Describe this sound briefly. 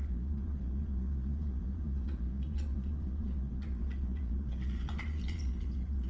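Lemon halves being pressed in a handheld hinged lemon squeezer over a small bowl.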